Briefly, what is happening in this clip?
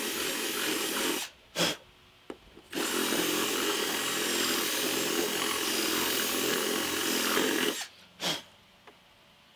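Power drill boring holes through a carbon fiber front splitter.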